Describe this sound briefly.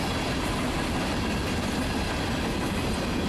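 Coal hopper cars of a freight train rolling past at speed: a steady rumble of steel wheels on the rails with clickety-clack from the rail joints and faint wheel squeal.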